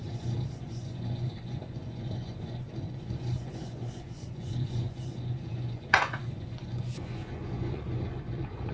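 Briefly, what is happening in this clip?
Wooden rolling pin rolling out stuffed paratha dough on a wooden board: repeated back-and-forth rubbing strokes over a steady low hum.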